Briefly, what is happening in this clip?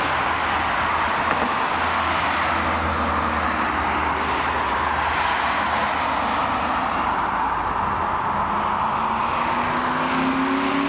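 Road traffic: cars driving past, their tyre and engine noise swelling and fading in a steady wash.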